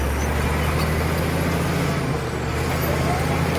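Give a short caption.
Caterpillar D7G crawler bulldozer's six-cylinder diesel engine working under load, its pitch rising and falling again and again as the dozer pushes and backs up, with faint squeaky tones above the engine.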